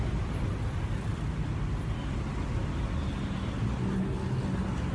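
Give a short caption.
Steady road traffic: the low rumble of car engines and tyres on a city street.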